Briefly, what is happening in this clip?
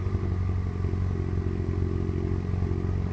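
2009 Chevrolet Cobalt SS's turbocharged 2.0 L four-cylinder cold-started after sitting outside overnight: a brief crank.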